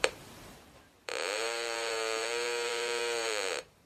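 Buzzy tone from a 555-timer audio oscillator, driven by a resistive antenna bridge's reading, through a small loudspeaker. It comes in a little after a second, sliding up in pitch, holds nearly steady with a slight dip, then slides down and stops shortly before the end. Silence means the antenna coupler's variable capacitor is tuned to the null, and the tone means it is off tune.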